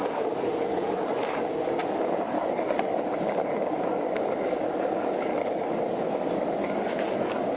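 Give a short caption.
Skateboard wheels rolling over a concrete sidewalk, a steady rumble broken by short clacks over the pavement joints.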